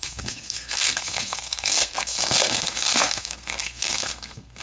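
Foil wrapper of a baseball card pack being crinkled and torn open by hand: a dense, uneven run of crackling that is loudest in the middle and dies away near the end.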